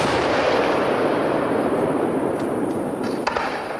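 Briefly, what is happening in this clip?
Aerial firework shells bursting one after another in a dense, loud barrage of bangs over a continuous rumble.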